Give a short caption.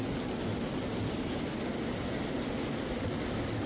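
Heavy rain pouring steadily onto a flooded cobblestone street: a loud, even hiss.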